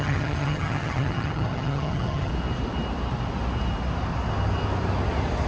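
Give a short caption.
City street traffic alongside the pavement: a steady low engine rumble of heavy vehicles such as buses and trucks, with passing traffic.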